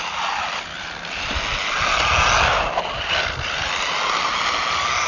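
Electric RC drift truck's motor and geartrain whining during a speed run. The whine rises and falls in pitch and loudness, dipping about two and a half seconds in and again near the end as the truck slows.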